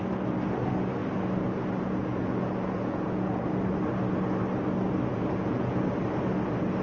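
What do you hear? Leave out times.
Medina-class water-jet lifeboat running at speed: a steady low engine hum under the rushing hiss of hull and spray through the waves.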